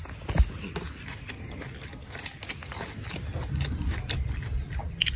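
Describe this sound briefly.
Close-up chewing and mouth sounds of someone eating rice and pork curry by hand.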